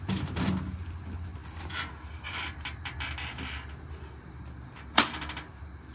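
Large circular sawmill blade being handled in a wooden crate: scattered creaks and scrapes of wood and metal, with one sharp knock about five seconds in.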